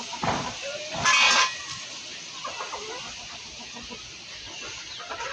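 Backyard chickens clucking softly, with one short, much louder call about a second in.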